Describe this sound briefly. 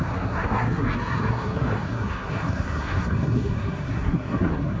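Turbine-powered radio-controlled Jet Legend F-16 model jet in flight: a high, steady turbine whine.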